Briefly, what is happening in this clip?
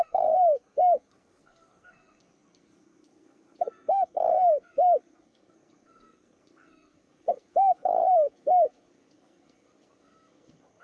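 Spotted dove cooing.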